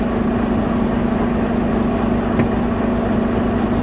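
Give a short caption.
Parked semi-truck idling, heard from inside the cab as a steady low hum.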